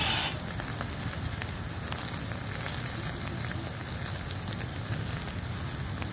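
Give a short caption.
Bacon-wrapped jalapeño poppers and marinated meat kebabs sizzling on a charcoal grill.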